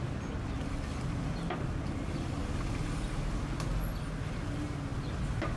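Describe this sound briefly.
Steady street traffic from passing cars, with a few sharp metallic clinks, about four in all, as lamb trotters are washed and dropped into aluminium basins.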